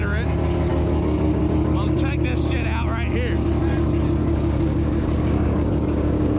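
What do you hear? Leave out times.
An engine running steadily at idle nearby.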